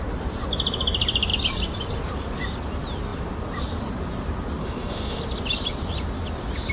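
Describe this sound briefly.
Outdoor ambience.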